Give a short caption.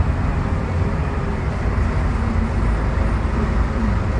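Scania K280UB city bus heard from inside the passenger cabin: its five-cylinder Scania DC09 Euro 6 diesel rumbles as the bus pulls away and runs through traffic.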